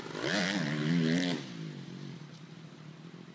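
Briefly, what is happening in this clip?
Motocross dirt bike engine revving up and down under throttle.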